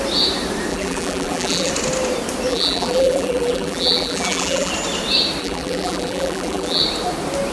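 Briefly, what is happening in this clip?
Forest birdsong.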